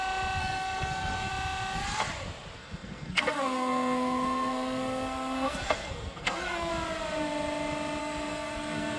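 Electric hydraulic pump motor of a small 36-volt electric forklift whining in three separate runs of a few seconds each as the side-shifting carton clamp is worked. Each run dips in pitch as it starts, holds steady, then sweeps up in pitch as it cuts off.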